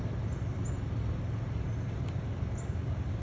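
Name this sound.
cardinal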